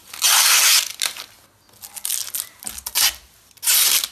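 Clear protective plastic film being peeled off the glossy plastic base of a desk lamp: two loud ripping pulls, one about half a second in and one near the end, with softer crinkling of the film between.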